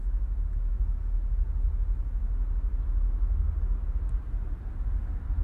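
Residual outdoor urban background at night: a steady low rumble with a faint hiss above it and no distinct source standing out.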